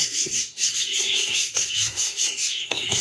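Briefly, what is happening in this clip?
A metal spoon stirring thick, wet batter in a glass bowl: quick repeated scraping and rubbing strokes against the glass, with a few sharper knocks of the spoon on the bowl.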